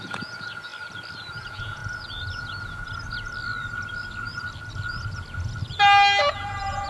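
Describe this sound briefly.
Ex-ÖBB class 2143 diesel locomotive approaching with its train.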